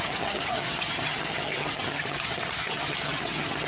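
Rain falling in a forest, with many scattered drops striking leaves and stones as sharp ticks over a steady hiss. A steady low hum and a few faint, short voice-like calls sit underneath.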